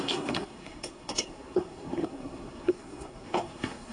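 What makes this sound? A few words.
hex driver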